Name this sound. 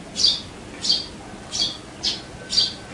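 animal chirp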